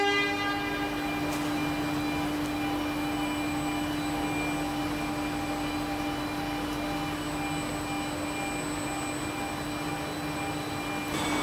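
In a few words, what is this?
metro train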